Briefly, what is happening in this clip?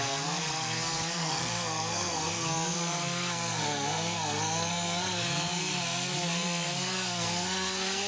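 Two-stroke top-handle chainsaw cutting through a felled pine trunk, its engine running continuously with the pitch repeatedly dipping and rising as the chain loads up in the wood and frees again.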